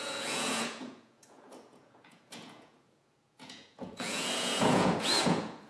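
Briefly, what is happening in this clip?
Cordless DeWalt 20V drill/driver running in short bursts, driving the mounting screws of wall switches into an electrical box so they are mostly snug.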